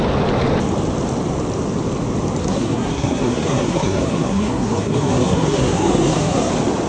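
Ocean surf breaking and washing up the shore, a steady rushing noise, with wind buffeting the microphone.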